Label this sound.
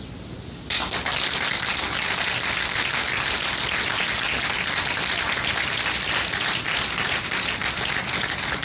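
applause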